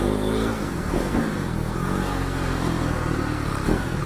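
Motorcycle engine running on the road. Its pitch falls over the first second, then holds fairly steady with small rises and dips.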